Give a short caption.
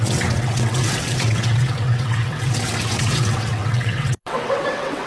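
Tap water running into a stainless steel sink, with splashes as a baby chimpanzee puts its hands in the stream.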